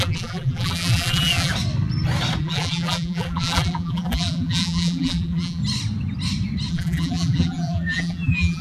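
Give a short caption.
Cordless drill with a hex head driver running in short bursts, driving 14 gauge hex head roofing screws through a metal antenna mount into roof tile. It is set on a clutch torque setting so it knocks off easily instead of driving on and cracking the tile.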